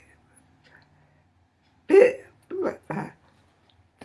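A woman's voice: three short spoken bursts about halfway through, the first the loudest, with only faint sounds before them.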